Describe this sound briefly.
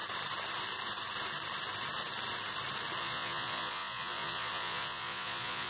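Chopped onion and tomato sizzling as they fry in a pan, with a steady hiss.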